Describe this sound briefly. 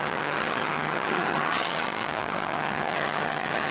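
Ice hockey skates carving and scraping the ice, three short hissing swishes over steady rink noise.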